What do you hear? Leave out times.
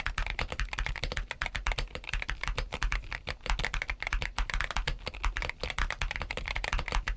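Fast, continuous typing on a GAS67 mechanical keyboard with Gazzew U4T tactile switches and MG White SA-profile ABS keycaps, modded with an IXPE sheet and polyfill stuffing for a thocky, crunchy sound.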